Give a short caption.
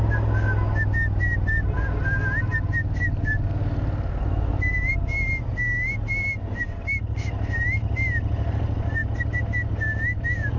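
Royal Enfield Interceptor 650 parallel-twin engine running steadily while riding through traffic, heard close from the rider's position.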